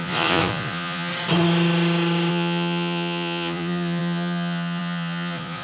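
Compressed-air blow gun hissing in bursts, loudest from about a second in to about three and a half seconds in. Under it runs the steady hum of the soil interlocking brick machine's motor.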